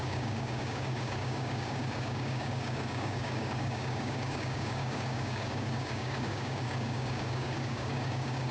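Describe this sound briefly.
The Napier Railton's freshly rebuilt 24-litre Napier Lion W12 aero engine running steadily at standstill, a deep, even note.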